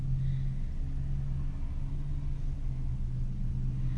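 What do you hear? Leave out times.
Steady low rumble of vehicle engines and road traffic, with a faint engine hum that drifts slightly in pitch.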